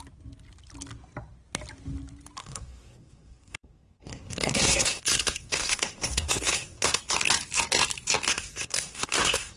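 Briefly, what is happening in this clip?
Hands working slime.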